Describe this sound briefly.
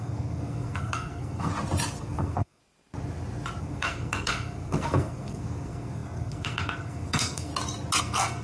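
Metal potato ricer clinking and clicking as boiled potatoes are pressed through it into a bowl, with scattered light metallic taps and scrapes at irregular moments.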